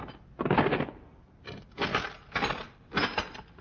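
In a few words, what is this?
impacts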